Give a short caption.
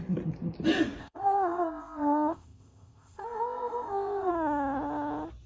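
A chihuahua howling: two long, held howls.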